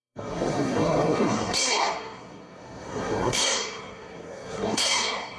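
Metal baton striking a standing man three times, about a second and a half apart; each blow is a sharp crack followed by a short metallic ring. A murmur of voices runs underneath.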